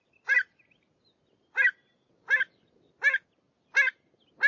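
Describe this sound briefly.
Pied avocet calling.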